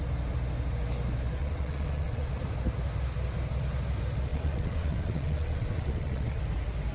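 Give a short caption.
Heavy diesel construction machinery running under load.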